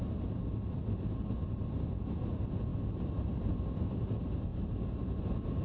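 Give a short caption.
Steady low rushing noise inside the cabin of the Shanghai maglev train running at speed.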